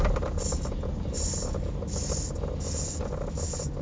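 Car cabin noise while driving: steady low road and engine rumble, with one thump at the start and a soft hiss repeating about every three-quarters of a second.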